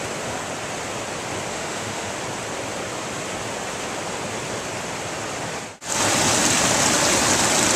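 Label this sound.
stream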